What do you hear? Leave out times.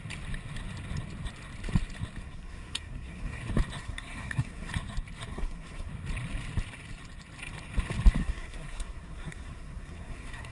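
Wind rushing over the camera microphone as a Trek Slash 9 mountain bike descends a dirt downhill track at speed, with tyres on the loose dirt and frequent sharp knocks and clatters from the bike hitting bumps.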